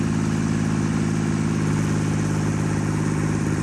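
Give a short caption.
Carlton SP 7015 TRX tracked stump grinder's engine running steadily.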